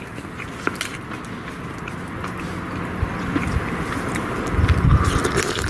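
A person chewing food. About half a second in come two sharp knocks as an aluminium mess tin is set down on a wooden stump.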